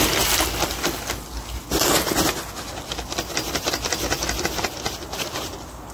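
Dry fallen leaves and grass rustling and crackling as they are disturbed, with scattered small clicks and a louder rustle about two seconds in.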